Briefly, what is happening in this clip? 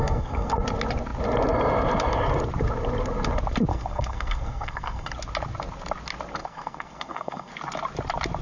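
Underwater sound picked up by a submerged camera: low water rumble and sloshing, with a steady scatter of small crackling clicks.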